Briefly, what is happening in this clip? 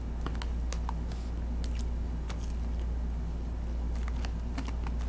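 Soft mouth clicks and lip smacks of someone eating cotton candy, scattered and irregular, over a steady low hum.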